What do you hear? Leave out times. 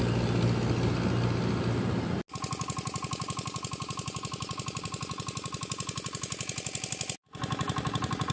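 Diesel tractor engine running, heard close, with a rapid, even exhaust pulse, in several clips cut together with brief silent breaks.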